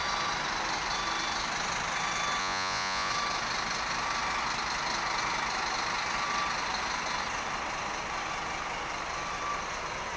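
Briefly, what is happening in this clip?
City bus's diesel engine running steadily close by.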